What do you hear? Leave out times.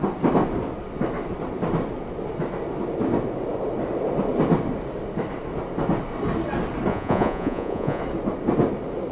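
Running noise inside a JR West 227 series 1000 electric train at speed: a steady rumble of the wheels on the rails, broken by irregular clacks as the wheels pass over rail joints.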